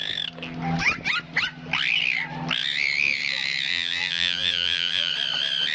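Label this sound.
animal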